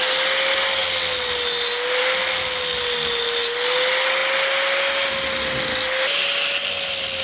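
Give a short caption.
Angle grinder with a 24-grit metal grinding wheel grinding the edges and corners of a thick steel plate: a steady motor whine over the hiss of the wheel on steel.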